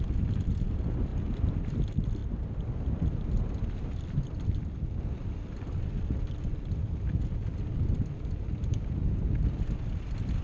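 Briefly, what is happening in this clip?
Wind buffeting a GoPro's microphone as a Diamondback Hook mountain bike rolls along a dirt trail. Tyre noise on the dirt runs under it, with scattered light clicks and rattles from the bike over the rough ground.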